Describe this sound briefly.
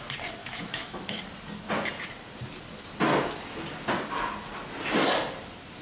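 Kitchen clatter of utensils and dishes.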